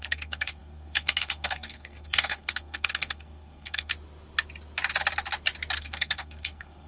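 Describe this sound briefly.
Typing on a computer keyboard: irregular keystrokes with several quick runs of rapid key presses, over a faint steady low hum.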